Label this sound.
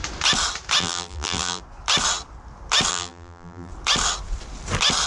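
airsoft gun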